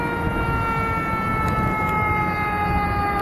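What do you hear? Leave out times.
Fire engine approaching with its siren sounding: one long wail gliding slowly down in pitch over the low rumble of the truck, growing louder as it nears.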